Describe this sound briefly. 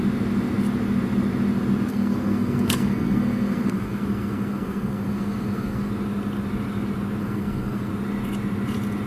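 Small clicks and taps of metal tweezers and fingers working masking tape and paper masks off a plastic scale-model airplane.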